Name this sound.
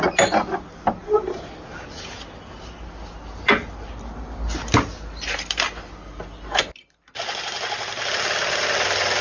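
reciprocating saw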